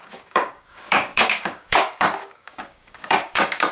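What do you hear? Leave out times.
Metal taps on tap shoes striking the top of a wooden cabinet in an uneven tap-dance rhythm: about twenty sharp clicks, some in quick pairs and short flurries.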